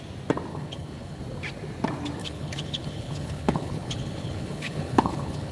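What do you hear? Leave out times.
Tennis rally on a hard court.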